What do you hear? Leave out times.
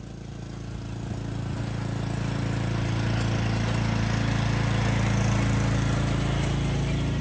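Cub Cadet riding lawn tractor's engine running steadily while it tows a cart loaded with logs.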